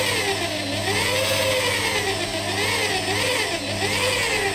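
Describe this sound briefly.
Handheld electric drill running, spinning a wooden rod against rollers clamped in a vise. The motor's pitch rises and falls repeatedly as the speed changes.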